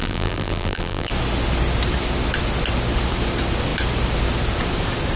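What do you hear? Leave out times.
About seven light, irregular clicks and taps from the small parts of a Philco shadow meter being handled between the fingers, over a steady low hum.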